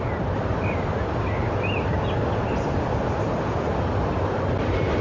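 Outdoor ambience: a steady rushing noise with a few short, high bird chirps in the first half. The noise grows a little louder near the end.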